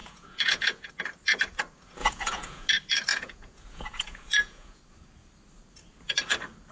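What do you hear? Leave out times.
A 3/4-inch steel wrench clinking on the bolt heads of a tractor belt-pulley housing as the bolts are tightened a bit at a time by hand. The wrench is lifted and reset on the bolt over and over, giving irregular clusters of sharp clicks.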